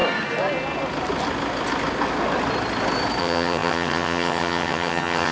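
Outdoor crowd chatter with a vehicle engine running nearby. The engine's low rumble grows stronger about three and a half to four and a half seconds in.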